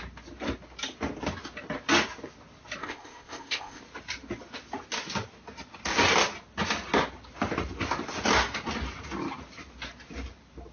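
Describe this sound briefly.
Knife slicing packing tape on a cardboard shipping box and the box being worked open: irregular rasping and scraping strokes with rustling.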